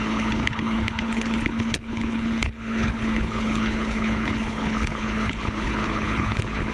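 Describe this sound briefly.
Motorcycle engine running steadily at road speed under heavy wind rush.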